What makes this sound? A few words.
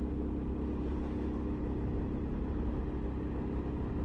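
engine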